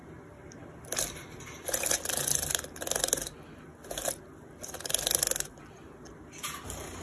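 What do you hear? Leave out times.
White Java sparrow bathing in a small plastic bird bath, splashing water and flicking its wings.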